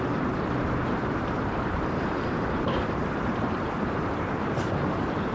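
Steady outdoor background hiss with one sharp knock about three seconds in and a faint tick near five seconds.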